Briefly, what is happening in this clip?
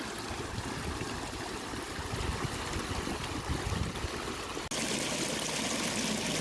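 Shallow river water rushing over stones and rocks in a steady, loud rush.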